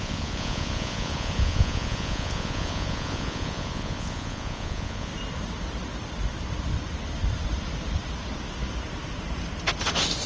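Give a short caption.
Wind buffeting the microphone in irregular gusts, over a steady hiss of distant road traffic.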